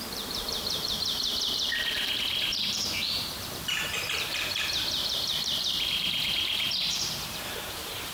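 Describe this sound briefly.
Black woodpecker nestling begging from its nest hole.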